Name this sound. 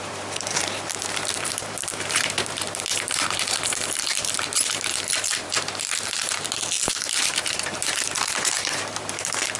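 plastic packaging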